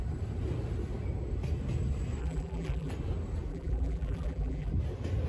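Container freight train wagons rolling past: a steady low rumble of wheels on rail with a few clicks.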